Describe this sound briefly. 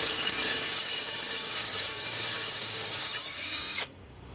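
Electric drill reaming out steel bolt holes that are too tight for the bolts. It runs in several stretches with short stops, its whine rising in pitch each time it spins up.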